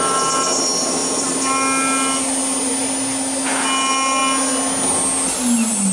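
CNC milling spindle of an aluminium-profile drilling-milling machine running with a steady high whine over a low hum while it machines an aluminium profile, with three short pitched cutting sounds. Near the end the spindle winds down, its pitch falling.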